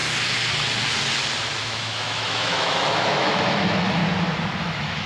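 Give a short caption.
Twin Pratt & Whitney PT6A turboprop engines and propellers of a Beechcraft King Air C90A running as the aircraft moves along the runway.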